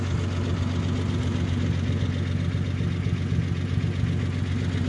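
An engine running steadily at a constant speed: an even, low droning hum with no change in pitch.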